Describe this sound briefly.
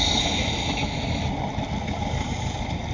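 Underwater sound of scuba breathing through a regulator.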